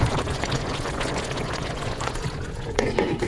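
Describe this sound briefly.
Boiled rice and its hot water tipped from a large aluminium pot into a metal colander, water splashing and draining, with clatter of aluminium pots.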